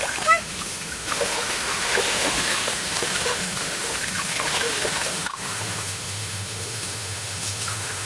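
Kitchen tap running steadily, its stream splashing onto small fruits in a plastic colander in the sink. There is a brief break in the sound a little past halfway.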